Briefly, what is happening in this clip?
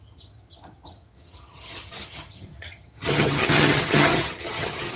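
Rustling with scattered knocks as a baby monkey clambers about and handles things on an old treadle sewing machine stand.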